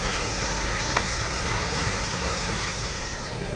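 Chopped bottle gourd, tomatoes and green chillies frying in oil in a non-stick pan, a steady sizzle as a wooden spatula stirs them.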